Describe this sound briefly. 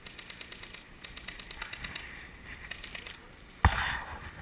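Airsoft electric rifle fire.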